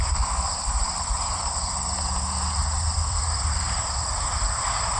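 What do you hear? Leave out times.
Steady high-pitched chorus of summer insects, with an uneven low rumble underneath.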